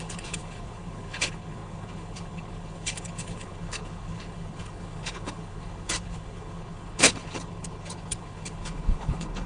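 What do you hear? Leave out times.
Small metal clicks and clinks of a sheet-steel machine stand being assembled by hand, as bolts and steel crossbars are handled and fitted.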